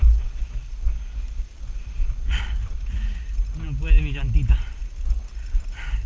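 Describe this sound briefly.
Bicycle rattling and knocking as it rolls down a rough dirt singletrack, over a steady low rumble of wind and trail vibration on the handlebar-mounted camera.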